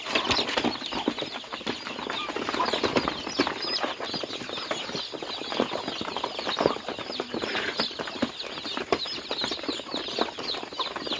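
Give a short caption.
A flock of chickens pecking mash feed off a corrugated metal sheet: a dense, steady run of rapid beak taps, with a few clucks now and then.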